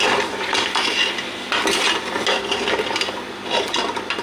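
Steel ladle stirring in an aluminium pressure cooker, clinking and scraping against the pot wall in irregular strokes, over a faint sizzle of trotters frying in oily masala.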